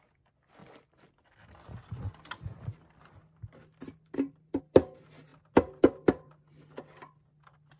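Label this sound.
power drill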